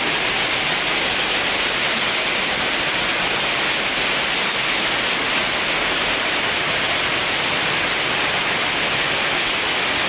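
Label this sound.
rain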